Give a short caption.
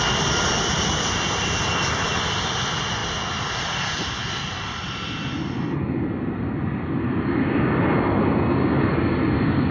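B-52 Stratofortress bomber's eight jet engines at takeoff power as it rolls and climbs out.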